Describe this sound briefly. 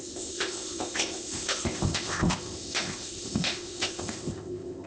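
Dull knocks and thumps, five or so spread irregularly, over a steady low hum.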